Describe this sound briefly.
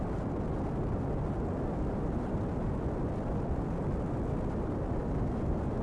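Steady wind and riding noise on the microphone of a phone mounted on the handlebars of a Honda VTR250 motorcycle cruising at a constant speed, with the motorcycle's V-twin engine running under it.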